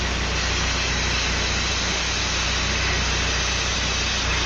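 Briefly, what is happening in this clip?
Everlast Power Plasma 60C plasma torch cutting steel plate on a CNC table: a loud, steady hiss of the arc and cutting air.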